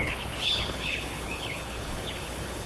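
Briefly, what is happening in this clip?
Outdoor ambience.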